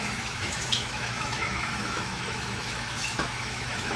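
Water running steadily from a bathroom tap into the sink while a person splashes it onto her face to wet it, with a few faint splashes.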